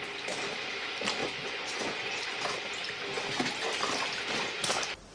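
Water sloshing and splashing in a plastic washing-up bowl as waxed-cotton gaiters are scrubbed and squeezed by rubber-gloved hands. It stops abruptly near the end.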